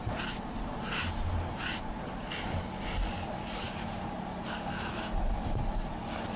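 A pet grooming brush raking through a cat's long fur in repeated strokes, about one to two a second, each a short scratchy swish.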